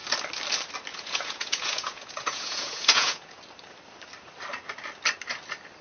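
Handling noise as a wooden barbecue skewer is pulled from its plastic-wrapped pack: rustling and light clattering of skewers, loudest just after the middle of the first half, then only a few soft clicks and taps as the skewer is handled.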